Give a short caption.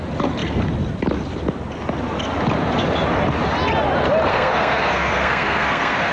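Several sharp tennis ball strikes from racquets during a serve-and-volley point.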